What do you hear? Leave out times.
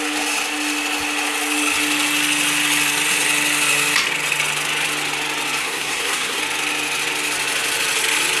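A few light clicks.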